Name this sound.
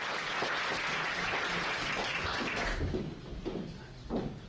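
audience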